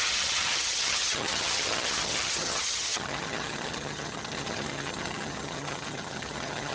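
Loud wind rush and buffeting on a phone microphone moving at speed: a bright hiss at first, turning about three seconds in into a heavy, deep rumble of wind blasting the mic.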